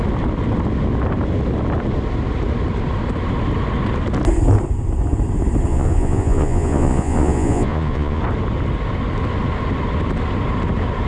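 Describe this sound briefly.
Wind buffeting the microphone of a bike-mounted camera on a fast road-bike descent, a loud, steady rumble. Its tone shifts abruptly several times.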